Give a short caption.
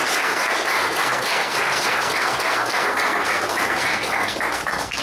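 Audience applauding: dense clapping from a roomful of people that starts suddenly, holds steady.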